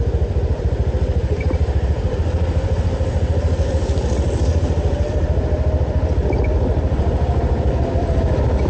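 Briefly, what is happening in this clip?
Motorcycle engine running steadily at low road speed, with a rumble of road and wind noise.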